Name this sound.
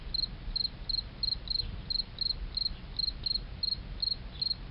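cricket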